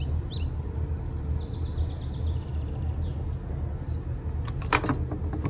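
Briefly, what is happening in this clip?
A bird singing in three short phrases of rapid, high, repeated chirps over a steady low background rumble.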